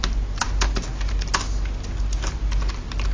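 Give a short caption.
Typing on a computer keyboard: irregular key clicks with a few louder strokes, over a steady low hum.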